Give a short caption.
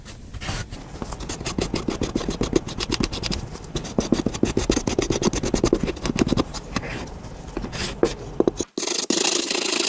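A rag rubbing over the ridged plastic body of a toy trailer, stripping old layers of paint.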